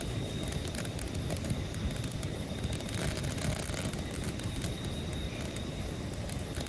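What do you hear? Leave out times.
Outdoor ambience.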